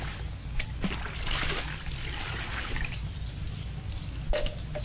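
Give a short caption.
Water scooped from a canal with a long-handled dipper and poured into wooden buckets: repeated splashes and pours.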